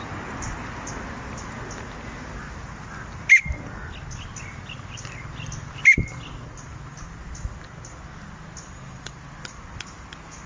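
Pet African lovebird calling from a tree: two short, shrill calls about two and a half seconds apart, over faint high chirping.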